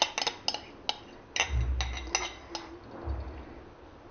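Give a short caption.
A metal spoon clinking against a glass bowl in a quick, irregular series of sharp clinks as the last of the beaten egg is knocked out over the pan.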